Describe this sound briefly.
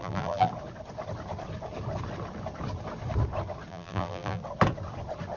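Wooden spoon stirring and scraping a thick, simmering gochujang chili sauce in a nonstick pan.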